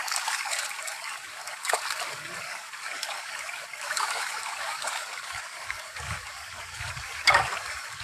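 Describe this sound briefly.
Shallow stream water running and trickling over stones, with hands swishing and splashing in it as chicken innards are rinsed.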